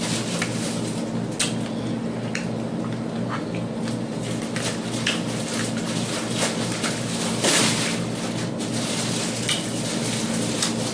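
A fork picking at salad in a clear plastic container: scattered sharp clicks and scrapes against the plastic, with one longer, louder scrape a little past halfway, plus wet chewing. A steady low hum runs underneath.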